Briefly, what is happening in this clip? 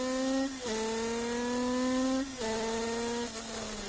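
Kreidler 50cc two-stroke racing motorcycle engine revving hard, heard from on board.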